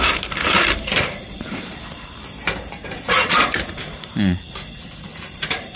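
Handling noise from a phone moved about close against a wire birdcage: several short scrapes, rubs and knocks, with one brief low-pitched sound about two-thirds of the way through.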